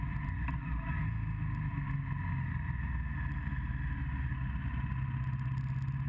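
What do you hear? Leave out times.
Motorcycle engine running steadily on the move.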